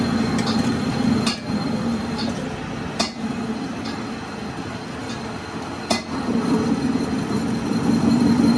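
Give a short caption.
Metal lathe turning a steel truck axle spindle part, the cutting tool taking a cut.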